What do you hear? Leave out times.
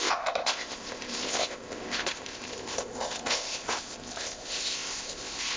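Hard shoes treading on slices of toast strewn over a floor: irregular crunches and scuffs.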